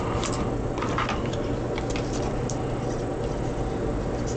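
A few faint light clicks and taps of a trading card and a clear plastic card holder being handled, over a low steady hum.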